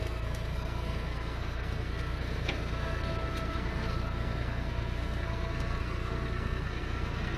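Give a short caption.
Tractor running with a PTO-driven, belt-driven hammer-flail mower (GeoTech Pro KFM 170M) working through grass and brush: a loud, steady drone with a steady whine over it and a few sharp ticks.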